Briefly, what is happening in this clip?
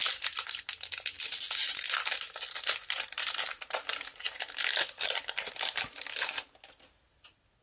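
Foil wrapper of a trading-card booster pack being torn open and crinkled by hand.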